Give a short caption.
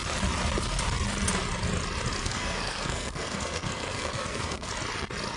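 Car engine and road noise heard from inside the cabin while driving: a steady rumble.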